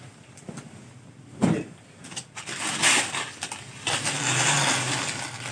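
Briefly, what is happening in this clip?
Cloth rustling as a folded embroidered suit piece is opened out and spread by hand.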